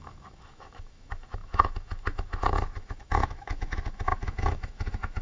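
Handling noise as a Fuse tool's heated tip is pressed and drawn along a metal ruler to melt-seal a plastic pocket page. There are irregular small clicks and scrapes over dull low thumps.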